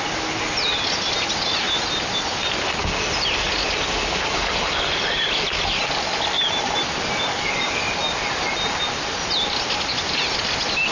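Small songbirds chirping and singing in the woodland: short, high calls and brief trills scattered throughout, over a faint steady hiss.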